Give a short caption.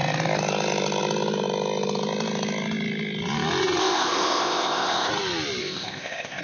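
Chainsaw cutting tree branches, revving up and down over and over so its pitch keeps rising and falling.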